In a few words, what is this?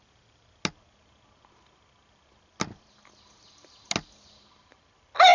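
turkey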